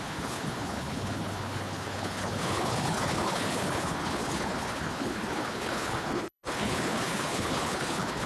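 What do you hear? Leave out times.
Sea waves washing and breaking over shoreline rocks.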